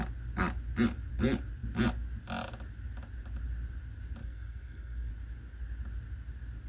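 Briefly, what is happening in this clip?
Elevation turret of a Delta Stryker HD 4.5-30x56 rifle scope turned by hand, giving sharp detent clicks in three runs of several clicks each.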